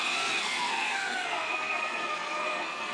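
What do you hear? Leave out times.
Corded electric drill driving a barley grain mill, its motor whining steadily over the grinding rush of malted barley being crushed between the mill's rollers.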